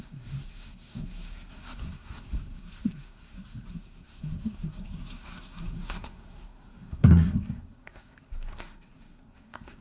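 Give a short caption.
Close-up rustling and wiping of a cloth against a plastic mask.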